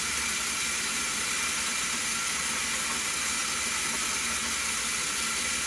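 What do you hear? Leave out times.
Stone bead milling machine running steadily: a continuous mechanical whir under the hiss of rough beads and water churning in its pan. The pan is turning when it is meant only to vibrate.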